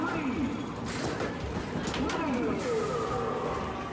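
Basketballs thudding against the backboard and rim of an NBA Hoops arcade basketball game, a couple of sharp knocks, over busy arcade noise of voices and gliding, falling tones.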